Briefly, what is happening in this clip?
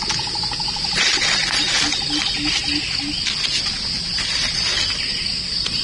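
Steady high-pitched insect buzz, with scattered short scrapes and rustles as a knife scrapes the dirt off a freshly picked mushroom over dry leaves.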